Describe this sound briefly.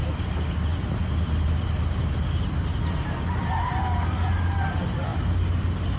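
Evening countryside ambience: scattered distant bird calls, among them what PANN takes for roosters, over a steady low rumble and an even high insect hum.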